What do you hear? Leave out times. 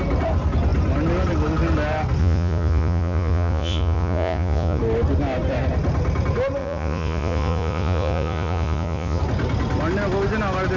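People's voices talking over a steady low rumble of vehicle engines.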